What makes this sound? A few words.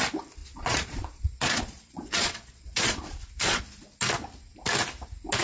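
hoe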